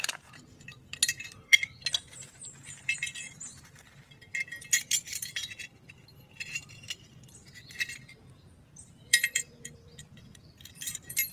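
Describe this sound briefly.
Small steel parts of a rubber-band crossbow mechanism clinking and clicking as they are handled and fitted together: a steel pin worked into a perforated sheet-metal channel.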